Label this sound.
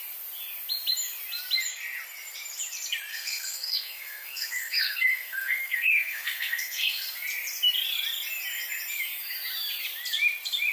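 bird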